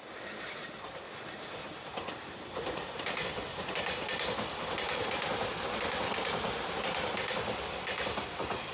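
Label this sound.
train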